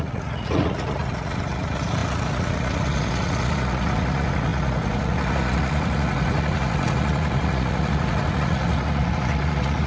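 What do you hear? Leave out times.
Ford 4630 tractor's three-cylinder diesel running steadily while towing hay wagons, with a few sharp knocks from the wagons.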